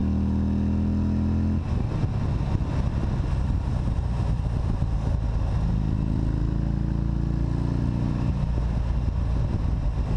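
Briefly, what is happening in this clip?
Buell motorcycle engine pulling hard through the gears over wind noise. Its pitch climbs steadily and drops sharply at each upshift.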